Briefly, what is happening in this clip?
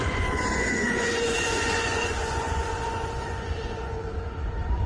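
Aeromarine Titan 40 RC speedboat running at speed.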